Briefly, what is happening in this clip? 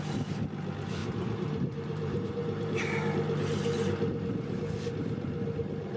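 Outboard motor idling steadily under the boat's hull, with scattered light clicks and knocks on top.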